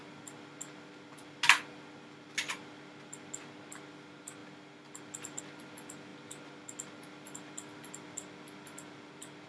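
Computer mouse and keyboard clicks: light, scattered clicks throughout, with a much louder click about one and a half seconds in and another about a second later, over a steady low hum.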